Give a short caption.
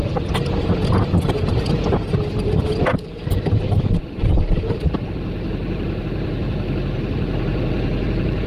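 A winch running as it drags a 20-foot steel shipping container, a steady motor rumble and whine with frequent knocks and clanks.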